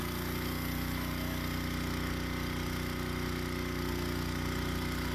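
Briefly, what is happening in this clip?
North Star 3000 PSI, 3 GPM gas pressure washer's engine running steadily.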